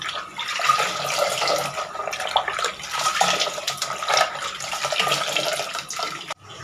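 A cloth being swished and wrung by hand in a bucket of water, with irregular splashing and sloshing; it stops abruptly near the end.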